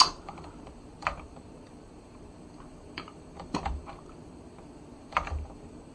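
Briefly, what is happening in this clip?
Scattered single keystrokes on a computer keyboard.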